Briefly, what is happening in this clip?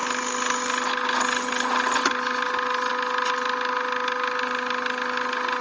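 Bench pillar drill motor running with a steady hum while an 8 mm brad point bit bores through a wooden broom handle.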